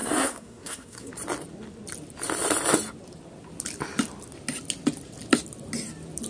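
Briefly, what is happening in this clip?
Close-miked eating of Maggi instant noodles.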